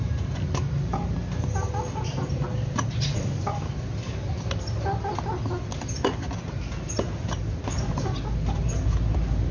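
Small clicks and scrapes of a knife blade worked in a slot cut in PVC pipe, with two sharper clicks about five and a half and six and a half seconds in, over a low steady rumble. Chickens cluck faintly in the background.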